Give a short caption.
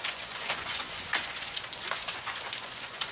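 Rain falling steadily at the tail end of a hailstorm, an even hiss with many sharp, irregular ticks of drops, and perhaps the last hailstones, striking hard surfaces.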